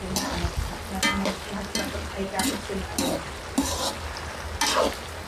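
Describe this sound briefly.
Slotted metal skimmer scraping and clattering against a metal wok as peanuts and garlic slices are stirred while deep-frying, the hot oil sizzling underneath.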